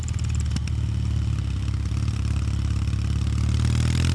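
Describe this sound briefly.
Kawasaki W800 Street's air-cooled parallel-twin engine on its stock exhaust, heard from the saddle while riding. The engine note rises in pitch under acceleration and drops back sharply at each gear change, several times over, with stretches of steadier cruising and easing off between.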